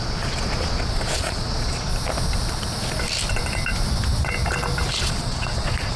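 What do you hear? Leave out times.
Insects, likely crickets, chirping steadily in an evening outdoor setting, with scattered faint clicks and rustles.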